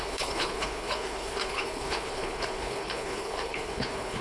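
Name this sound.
chewing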